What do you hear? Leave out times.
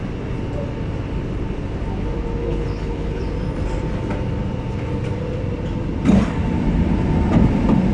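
Interior sound of an SMRT C751B metro train: a steady hum with a few faint steady tones.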